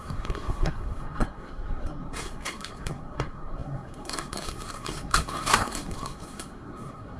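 Trading cards and foil card-pack wrappers being handled: cards clicking and sliding against one another, and crinkling from the wrappers, in scattered bursts that are densest about two seconds in and again around the middle.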